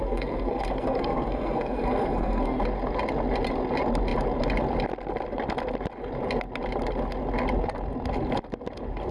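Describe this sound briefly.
Mountain bike rolling fast over a rough dirt trail: a continuous rumble of tyres on dirt and gravel, with the bike rattling and frequent sharp knocks from bumps. A few brief drops in the noise interrupt it.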